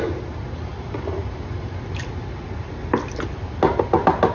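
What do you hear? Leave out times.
Onion and bell pepper sizzling as they fry in a pot, stirred now and then.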